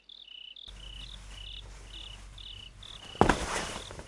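Crickets chirping in a steady even rhythm, about three chirps a second, under a faint hiss that comes in a little under a second in. About three and a half seconds in there is a single sudden knock with a short noisy tail.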